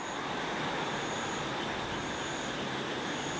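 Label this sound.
train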